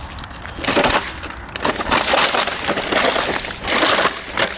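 Plastic guttering fitted over the rear tyre of a Surron Light Bee electric dirt bike scraping and cracking on tarmac as the wheel spins and slides, the plastic breaking up and coming off. The loud, rough scraping starts about a second in and swells and falls as the bike slides.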